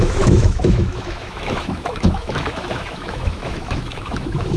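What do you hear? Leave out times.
Kayak paddle blades dipping and splashing in a fast river current, with wind rumbling on the microphone.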